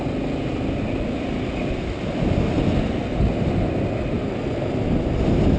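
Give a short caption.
A motorcycle being ridden.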